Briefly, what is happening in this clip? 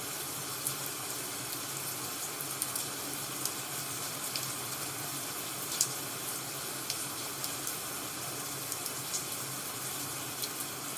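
Ambient rain-and-crackling-firewood sound track: a steady hiss of rain with scattered sharp crackles and pops.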